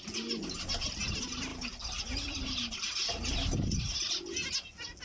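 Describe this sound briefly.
A flock of zebra finches calling continuously with short, high chirps while feeding, over a low cooing call repeated again and again in the background. A few low thumps.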